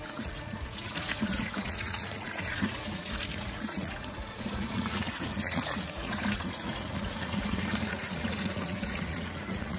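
Water running from a garden hose into a bucket of wood ash, steadily filling it, the hose end mostly under the surface and churning up bubbles.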